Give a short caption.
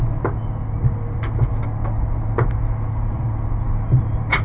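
A few light clicks and knocks as a rifle is handled in a bench rest.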